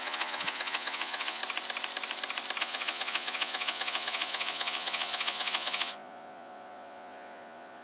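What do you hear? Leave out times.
EIWI twin-cylinder model steam engine running fast, its exhaust beating rapidly over a steady hiss.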